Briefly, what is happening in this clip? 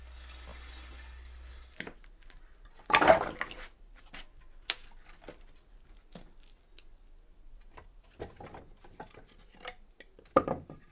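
Scattered knocks, clatters and clinks of firewood and a long-handled iron tool being worked in the mouth of a brick, wood-fired dome oven.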